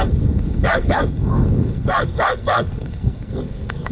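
A dog barking in short barks: two about a second in, then three in quicker succession around two to three seconds in.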